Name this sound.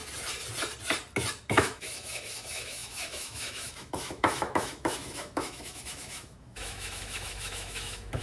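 spray gun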